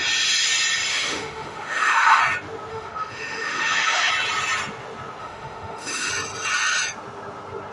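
Hand-held chisel cutting wood spinning on a vertical wood lathe. Four rasping, scraping cuts of a second or so each, over the steady hum of the lathe running.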